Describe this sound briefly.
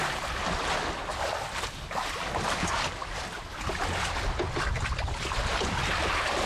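Wind buffeting the microphone, a steady low rumble and hiss.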